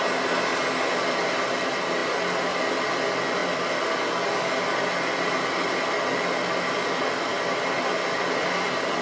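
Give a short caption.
Cartridge gas blowtorch burning with a steady, even hiss while its flame heats a small brass boiler for silver soldering.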